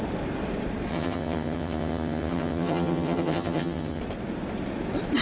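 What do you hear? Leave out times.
Highway traffic passing.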